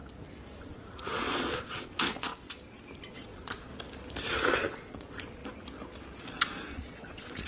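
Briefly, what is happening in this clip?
Close-up eating of an Argentine red shrimp.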